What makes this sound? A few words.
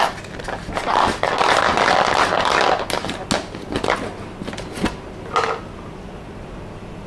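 drink packaging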